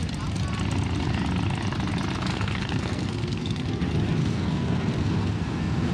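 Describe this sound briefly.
A procession of motorcycles, mostly Harley-Davidson V-twins, riding past one after another, their engines rumbling steadily and rising and falling in pitch as riders rev and go by. Crowd chatter runs underneath.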